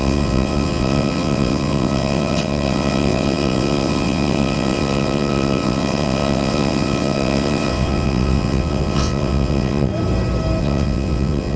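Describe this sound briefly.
Steady, loud whine and rumble of a parked airliner's turbine running on the apron, with several high whining tones held constant over a roaring hiss.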